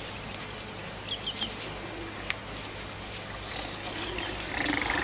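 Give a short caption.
African elephant rumbling low.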